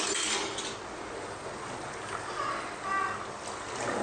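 A steel tumbler clinks against a pot a few times near the start, then water is poured from it into the chicken curry to make the gravy, a steady pouring sound.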